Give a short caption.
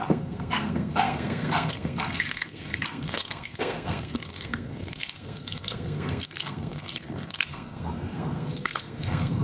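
Soaked green soap squeezed and mashed between lathered hands in a metal bowl: a continuous run of wet squelches and crackling clicks, over a low hum.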